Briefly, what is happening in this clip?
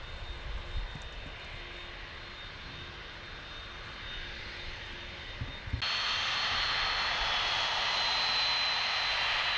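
The four CF6 (F138) turbofans of a Lockheed C-5M Super Galaxy running while the aircraft taxis: a steady jet roar with a high fan whine that sinks slightly in pitch.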